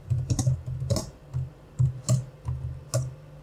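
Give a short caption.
Typing on a computer keyboard: short runs of keystrokes with brief pauses between them.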